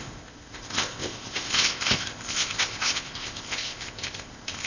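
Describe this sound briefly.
Tissue paper faintly rustling and crinkling as it is wrapped and creased around a bar of chocolate, in an irregular string of short, soft crackles.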